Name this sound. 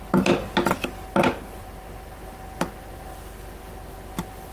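handling noise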